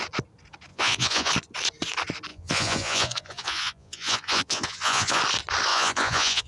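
Handling noise on a phone's microphone: irregular scraping and rubbing as the phone is gripped and moved about, stopping near the end.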